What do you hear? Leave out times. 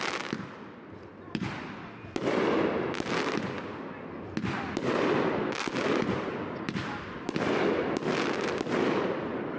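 Consumer aerial fireworks going off in quick succession: many sharp bangs of bursting shells, with a crackling hiss between them.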